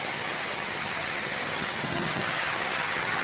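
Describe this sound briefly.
Waterfall rushing and splashing into a pool, a steady loud hiss.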